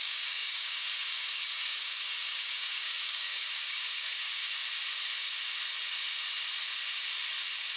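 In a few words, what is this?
angle grinder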